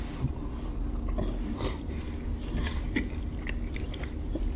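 Chewing and mouth sounds of people eating, with scattered small clicks.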